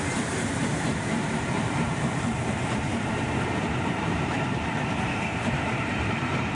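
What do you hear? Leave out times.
GWR Castle-class 4-6-0 steam locomotive 7029 Clun Castle passing slowly.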